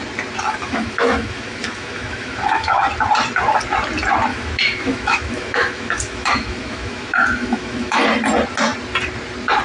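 Steel ladle stirring a thin potato curry in a steel kadhai, knocking and scraping against the pan at irregular intervals amid wet sloshing of the gravy.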